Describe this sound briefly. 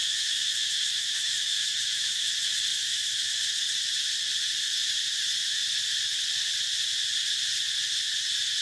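A dense chorus of insects: one steady, high-pitched drone that holds at an even level without a break.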